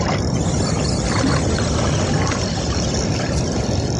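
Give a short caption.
Wind buffeting the microphone and choppy lake water lapping and slapping against the hull of a bass boat, with a few sharper knocks.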